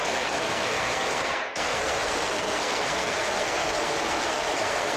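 Rifles fired in rapid, unbroken automatic bursts in celebration at a wedding. The fire is very loud and continuous, with a brief break about one and a half seconds in.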